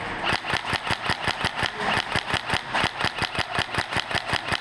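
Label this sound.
airsoft rifle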